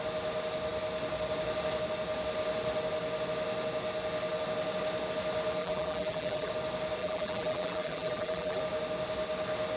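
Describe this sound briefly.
Cabin noise inside an Embraer 170 regional jet as it taxis: a steady rush with a steady two-note hum underneath.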